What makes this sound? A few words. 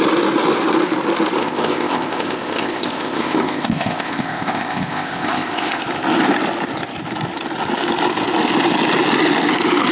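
trike wheels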